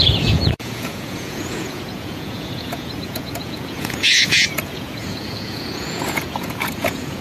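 Goldfinch calls: two short, harsh calls close together about four seconds in, with faint high chirps around them.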